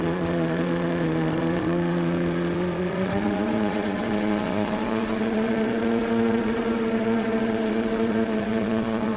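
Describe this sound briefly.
Wind rushing past an FPV glider's onboard microphone, with the glider's electric motor and propeller running low.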